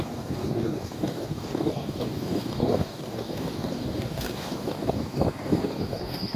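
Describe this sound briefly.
Gusty wind noise on the microphone over the wash of sea water, an uneven rumble with no distinct events.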